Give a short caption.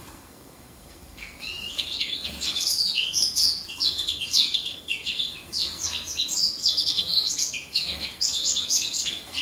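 Male American goldfinch singing: long runs of rapid, high twittering and warbling notes, in three bouts with short pauses between them.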